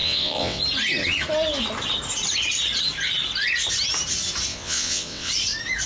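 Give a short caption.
A caged kakariki parakeet chirping in quick, short calls again and again.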